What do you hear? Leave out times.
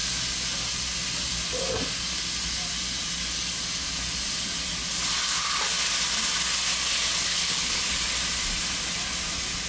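Chicken pieces sizzling as they fry in hot oil in a small skillet.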